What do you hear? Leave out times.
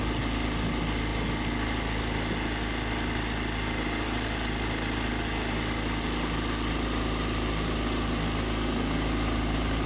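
Motorboat outboard engine running steadily at an even speed, a constant hum with no change in pitch or level.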